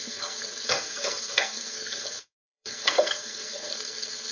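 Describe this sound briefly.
Kitchen tap running into a sink during washing up, with scattered knocks and clatters of things being handled in the sink.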